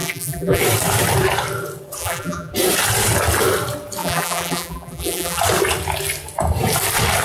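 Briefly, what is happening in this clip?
Hand squeezing and kneading meat chunks with sliced onion and spices in an enamel bowl.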